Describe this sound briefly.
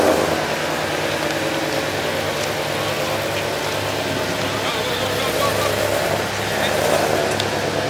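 Several performance car engines running at idle as the cars creep past at low speed, a steady low drone, with people talking over it.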